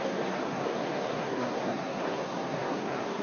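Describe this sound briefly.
Many Concept2 air-resistance rowing machines running at once, their fan flywheels making a steady rushing whoosh.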